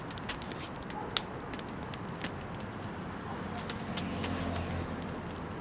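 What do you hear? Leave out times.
Wood fire in a fire pit crackling faintly.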